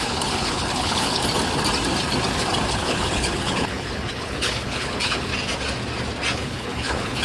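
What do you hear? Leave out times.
Hokuriku Juki Kogyo narrow-gauge diesel locomotive on the move: a steady engine drone under frequent clanking and rattling of wheels and running gear on the track.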